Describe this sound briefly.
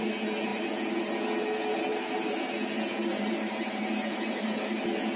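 Metal lathe running steadily while its cutting tool turns down a spinning metal bar, throwing off chips: a steady machine whine with several fixed tones.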